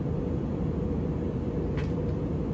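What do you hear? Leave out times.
Steady in-flight cabin noise of an Airbus A320neo heard from a window seat: a loud, even drone of the engines and rushing air, with a steady hum and a few faint ticks.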